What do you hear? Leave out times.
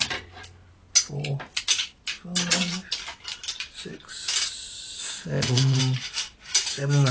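Thick copper winding wire being unwound by hand from a transformer, clicking and rattling as each turn comes off.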